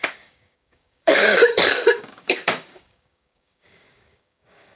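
A boy coughing: a run of loud, rough coughs just over a second in, then two shorter coughs right after.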